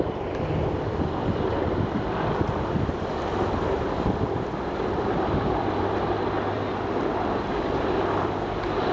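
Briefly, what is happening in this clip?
Several AH-64 Apache helicopters flying overhead in formation: a loud, steady rotor and engine drone with a low hum underneath that holds throughout.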